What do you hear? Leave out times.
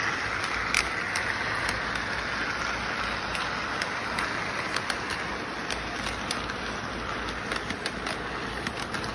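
Electric model train running steadily on its track, a continuous rumble of motor and wheels with many small clicks.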